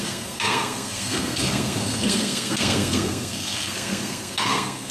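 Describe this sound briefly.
DPP-140 blister packing machine running.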